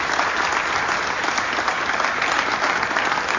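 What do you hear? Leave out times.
Audience applauding: dense, even clapping from a large crowd.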